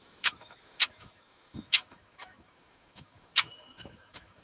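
A faint run of sharp, short clicks at uneven intervals, about two a second.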